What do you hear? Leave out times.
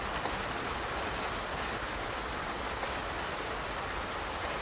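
Steady medium rain falling, an even hiss of many drops.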